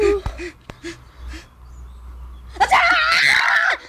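A child laughing in a few short bursts, then a loud, high-pitched shriek starting near three seconds in.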